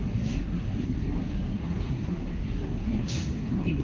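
Steady low rumble of indoor shop ambience with faint background voices, and a brief rustle about three seconds in.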